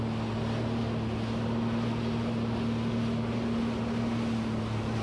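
Jet ski engine running steadily at a constant hum, over a wash of water and wind noise.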